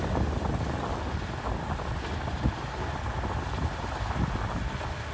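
Komatsu D61PX crawler bulldozer working sand, its diesel engine running steadily with a low rumble, and a few short knocks, the loudest near the end.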